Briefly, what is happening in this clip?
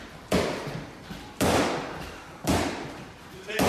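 Boxing gloves striking focus mitts.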